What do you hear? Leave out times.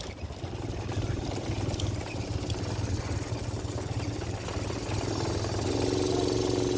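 Quad bike engine running under a steady low drone, its pitch rising and falling several times as the throttle is opened and eased off.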